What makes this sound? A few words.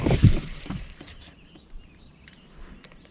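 fishing reel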